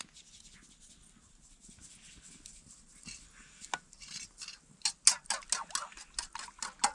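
A spoon clinking and scraping in a small metal bowl while eggs are mixed. There is a few scattered clicks, a single sharp knock about halfway through, then a quick run of rapid clinks over the last few seconds as the eggs are beaten.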